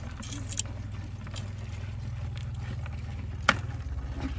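Metal tongs scraping and clicking against stones and dirt, with a short scrape early on and one sharp click about three-quarters of the way through. A steady low motor hum runs underneath.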